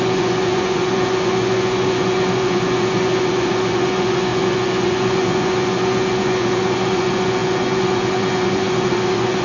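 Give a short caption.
T-fal air fryer running mid-cook: a steady fan whir with a steady hum.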